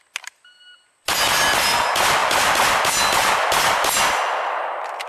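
A shot timer beeps twice; then, about a second and a half later, a 9mm Glock 17 pistol on a Lone Wolf lower fires a rapid string of shots for about three seconds, the echo fading away after the last shot.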